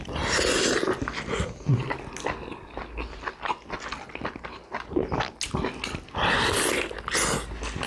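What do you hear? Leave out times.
Close-up mouth sounds of people biting and chewing juicy steamed pork momos: many short wet clicks and smacks.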